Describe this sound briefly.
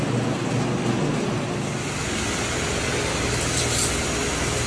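A machine running with a steady drone and hum.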